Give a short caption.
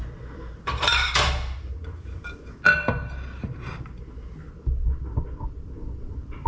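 Dishes being handled on a kitchen counter over a low rumble.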